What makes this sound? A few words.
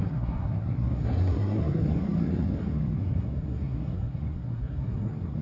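car engine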